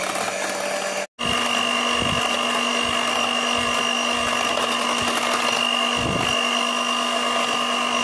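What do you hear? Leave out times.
Electric hand mixer running steadily, its motor whining as the beaters whip cream and cooled cornflour custard together in a glass bowl.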